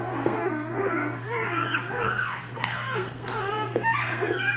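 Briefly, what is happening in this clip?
A litter of newborn puppies whimpering and squeaking, many high, wavering cries overlapping one another.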